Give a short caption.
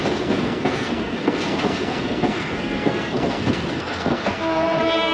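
Passenger train running on the rails, wheels clacking over the track joints under a steady rumble.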